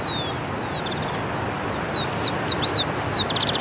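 Small birds singing: a series of short, high whistled notes, each sliding downward, ending in a rapid trill near the end, over a steady background hiss.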